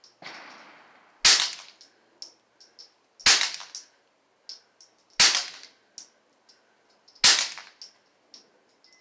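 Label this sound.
pistol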